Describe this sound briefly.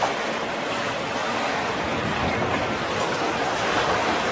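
Steady wash of waves and wind, with a faint steady engine hum from small fishing boats motoring past.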